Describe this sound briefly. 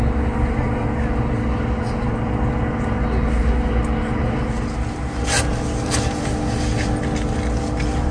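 Inside the passenger car of a moving SJ X2000 electric high-speed train.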